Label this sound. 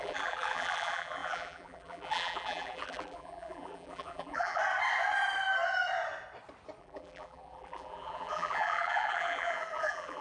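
rooster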